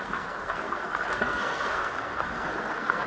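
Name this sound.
ocean waves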